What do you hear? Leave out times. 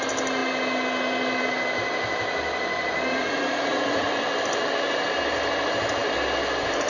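Electric hand mixer running steadily, its twin beaters whipping eggs and sugar for a sponge batter until the mixture is pale and thick.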